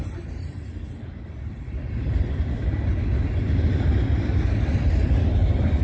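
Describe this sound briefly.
Freight cars of a long train rolling past: a steady rumble of steel wheels on the rail with clickety-clack over the joints.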